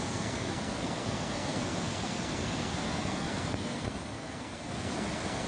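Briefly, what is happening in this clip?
River water rushing over rocks and small cascades.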